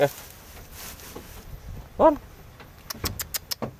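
Dry hay rustling, then a quick run of about seven sharp knocks near the end as a goat moves about in its wooden pen.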